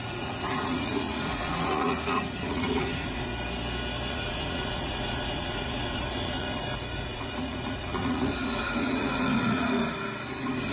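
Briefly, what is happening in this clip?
Bench grinder running with a wire wheel scrubbing rust off the steel toothed hook jaw of an old Ridgid pipe wrench.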